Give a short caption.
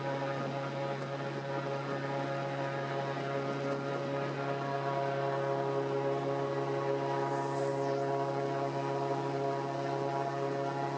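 Airboat's engine and large air propeller running at cruising speed.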